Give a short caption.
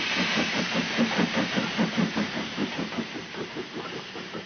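Steam locomotive working a passenger train past.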